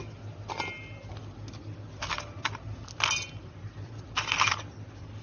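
Spices, ginger, garlic and onion pieces being dropped and tipped by hand into an empty stainless-steel mixer-grinder jar. About seven separate clattering knocks, a couple of them with a short metallic ring. A low steady hum sits underneath.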